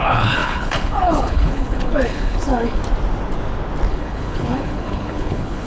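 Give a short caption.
Silence.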